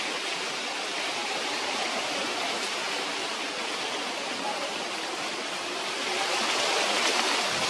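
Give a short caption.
Steady outdoor background hiss, like wind or distant running water, with no bird calling.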